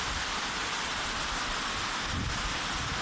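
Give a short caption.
Waterfall rushing down sloping granite slabs, a steady loud hiss of white water, with scattered short low bumps.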